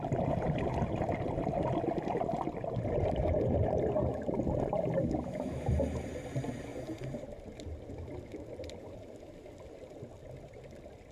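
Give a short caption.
Scuba breathing heard underwater, muffled through the camera housing: short hisses of inhaling through the regulator.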